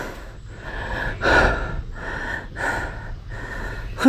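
A person breathing hard close to the microphone, a run of audible breaths in and out, the loudest about one and a half seconds in.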